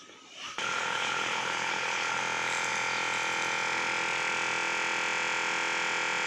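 Vitrectomy machine's vacuum pump starting about a second in and then running at an even level, a steady hum of several pitches, as the machine builds vacuum during its automatic vacuum check.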